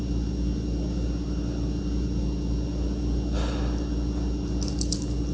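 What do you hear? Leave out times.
Mostly a steady low hum, with faint handling noises of gloved hands on a steel watch and bracelet.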